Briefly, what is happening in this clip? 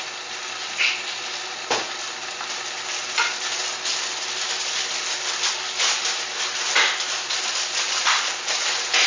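Beef and broccoli sizzling and steaming in a covered frying pan under a glass lid, steam-cooking in added water. A steady hiss.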